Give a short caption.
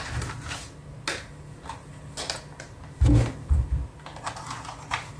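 Scattered plastic clicks and taps as a plastic pry tool works around the keyboard of an Asus Eee PC netbook, prying it up from the case.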